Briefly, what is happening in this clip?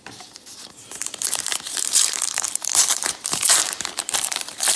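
Foil-lined wrapper of a 2018 Donruss Baseball hobby pack being torn open and crinkled by hand.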